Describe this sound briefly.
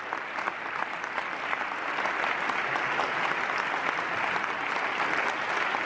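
A large audience applauding.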